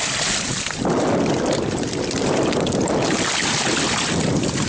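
Wind rumbling on the microphone over water splashing as a hooked striped bass thrashes at the surface in the shallows. The noise gets louder about a second in and stays steady.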